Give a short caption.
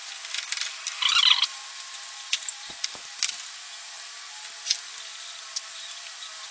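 Hand ratchet, socket and loose bolts making scattered metallic clicks and clacks as 12 mm bolts are taken out of the engine.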